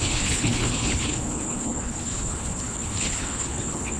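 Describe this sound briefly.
Steady high-pitched chirring of insects in the field, with faint rustling of leaves now and then.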